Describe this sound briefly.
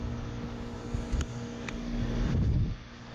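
2006 3-ton Heil heat pump outdoor unit running steadily in heating mode after a full defrost cycle: a steady compressor and fan hum with a few light clicks.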